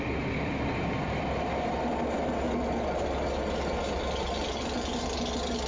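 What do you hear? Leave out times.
Departing diesel-hauled train: coaches and a trailing Class 67 locomotive roll past, wheels running on the rails over a steady low diesel engine drone.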